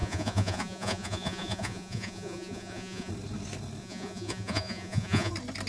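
A spoon clinking and scraping in a glass of coffee with milk, over a steady kitchen buzz and hum. Most of the buzz drops away about five and a half seconds in, leaving the low hum.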